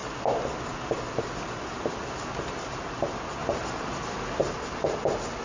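Dry-erase marker writing on a whiteboard: faint, irregular short strokes and taps of the felt tip as letters are written.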